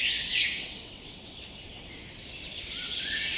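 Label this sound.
rumble and birds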